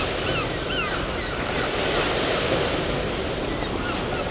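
Steady rush of ocean surf, with a few faint short high chirps over it in the first second or two and again near the end.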